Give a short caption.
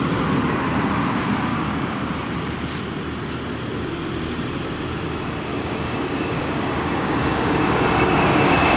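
An electric train running on the line.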